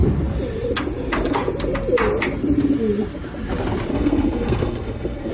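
Domestic pigeons cooing in a loft, a low wavering murmur of several birds. A loud knock right at the start, then several sharp clicks over the following seconds.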